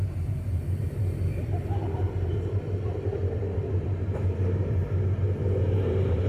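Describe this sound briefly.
Streamlined passenger cars of a train rolling past.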